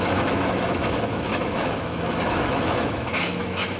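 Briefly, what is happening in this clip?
Caterpillar D7R crawler bulldozer's diesel engine running under load, its pitch rising and falling as it works.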